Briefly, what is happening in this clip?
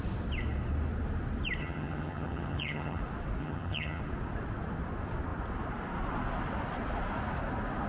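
Downtown street traffic.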